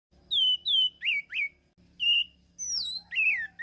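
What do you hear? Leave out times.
Orange-headed thrush (anis merah) singing: phrases of clear, quick whistled notes sliding up and down, some ending in a run of rapid repeated notes, with short pauses between phrases.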